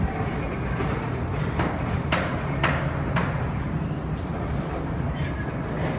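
Steady low rumble of background noise, with four short scrapes between about one and a half and three and a half seconds in as a long catch pole is worked against the wall and ceiling.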